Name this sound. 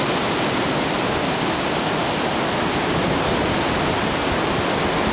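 wind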